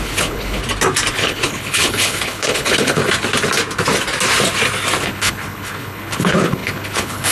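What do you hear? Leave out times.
Handling noises from fitting a handlebar phone holder: a steady run of small clicks, taps and plastic rustling, with a few sharper knocks scattered through.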